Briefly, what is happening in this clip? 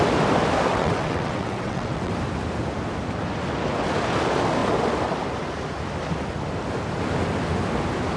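Sea waves washing against rocks.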